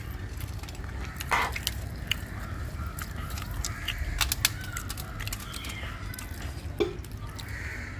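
Crows cawing a few times in the background, with scattered sharp clicks and a steady low hum underneath.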